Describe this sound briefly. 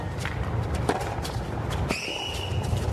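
Tennis rally on a hard court.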